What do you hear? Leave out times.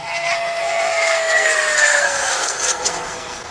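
Electric ducted fan of a Freewing Avanti RC sport jet whining on a fast pass.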